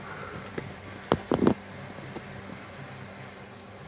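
Handling noise from the camera being moved and set in place above the workbench: a few light knocks and clicks, loudest as a quick cluster of three about one and a half seconds in, over faint room tone.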